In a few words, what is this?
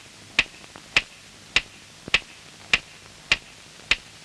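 ticking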